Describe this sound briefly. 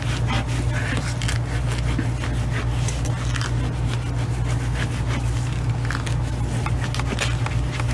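Backing paper crinkling as it is slowly peeled off a Scotch self-sealing laminating sheet, with a smoothing tool scraping over the plastic to press it down against air bubbles.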